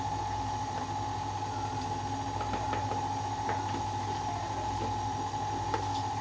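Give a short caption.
Electric stand mixer running steadily, its paddle beating chocolate cake batter as flour is added.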